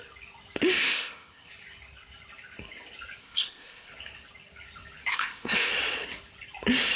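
Water plops and small splashes at an aquarium's surface as fish snap at food held in the fingers. There are several separate plops, the clearest about half a second in and near the end, and a brief splash just before.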